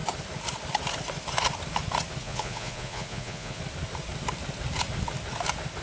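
Scissors snipping slits into the end of a paper instant-noodle cup: a string of irregular sharp snips and clicks, over a low steady rumble.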